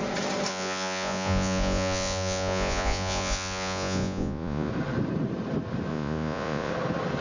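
Demolition excavator running while its crusher grapple breaks into a concrete building, with concrete and debris clattering and crunching. About four and a half seconds in, the sound turns duller and loses its hiss.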